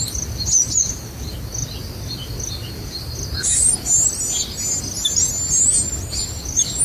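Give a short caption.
White-eye nestlings begging while a parent feeds them.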